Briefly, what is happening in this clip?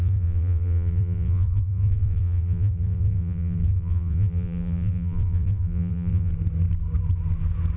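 Audi TT 225's turbocharged 1.8-litre four-cylinder engine running hard through an autocross course, its pitch rising and falling with the throttle.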